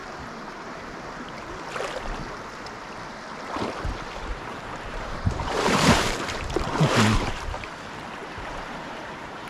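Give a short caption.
River current flowing steadily over rocks.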